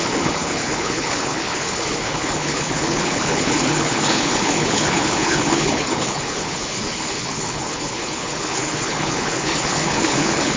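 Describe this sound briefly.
Rows of horizontal wrapping machines running in a factory hall.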